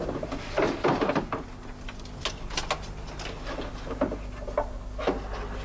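Irregular light knocks and clinks of objects being handled and set down, loudest in a cluster about a second in, over a low steady hum.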